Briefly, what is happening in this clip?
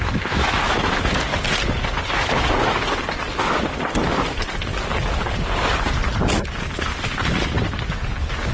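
Mountain bike riding fast down a dirt and leaf-litter forest trail, heard from a camera on the rider: a steady rumble of wind buffeting the microphone and tyres on the ground, with a few sharp knocks as the bike hits roots and bumps.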